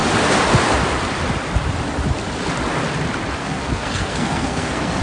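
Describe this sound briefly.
Waves washing against a rocky shoreline.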